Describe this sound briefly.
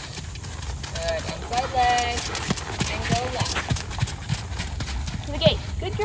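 Hoofbeats of ponies moving at the walk and trot over a sand arena, with voices talking further off.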